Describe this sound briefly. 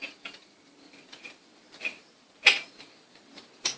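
Scattered light clicks and taps of gloved hands handling spark plug leads on a car engine.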